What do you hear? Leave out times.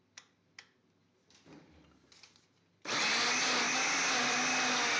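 Light clicks and knocks of the plastic blender jug and lid being handled.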